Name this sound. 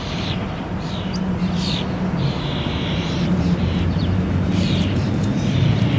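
starling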